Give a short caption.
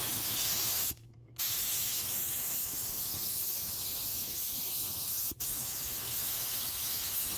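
Gravity-feed paint spray gun hissing steadily as compressed air atomises epoxy primer, in long passes.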